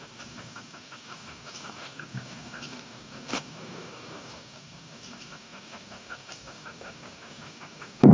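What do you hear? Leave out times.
Mostly near silence with faint, quick, rhythmic panting of a kelpie sheepdog.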